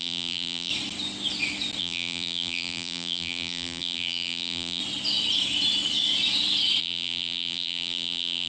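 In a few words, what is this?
wildlife chirping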